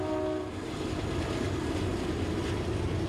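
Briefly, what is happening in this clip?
A CN freight train led by an SD75I locomotive sounding its air horn as it approaches.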